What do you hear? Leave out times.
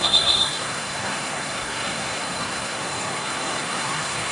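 Loaded diesel cargo trucks running at low speed as they cross a railway level crossing, over steady road traffic noise.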